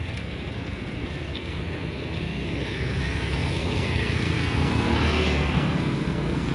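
Motor scooters passing on the road, their engines and tyres growing steadily louder as they come close near the end.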